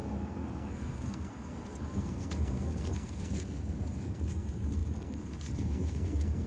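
Loud, low rumbling noise, uneven in level, with a few faint clicks.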